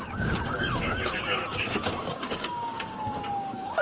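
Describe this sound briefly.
Police car siren switching between a slowly falling wail and rapid up-and-down yelps.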